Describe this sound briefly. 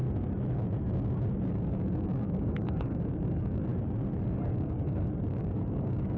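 Jet airliner cabin noise after takeoff: a steady, deep roar of the engines and rushing air, heard inside the passenger cabin.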